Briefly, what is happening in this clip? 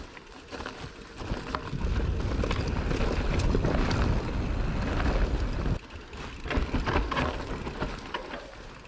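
Mountain bike being ridden on a trail: wind buffeting the microphone in surges, with frequent clicks and knocks from the bike rattling over rough ground.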